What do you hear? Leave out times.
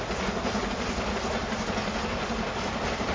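Narrow-gauge steam locomotive hauling a train of clay wagons on the brickworks railway, running steadily and growing louder as it approaches.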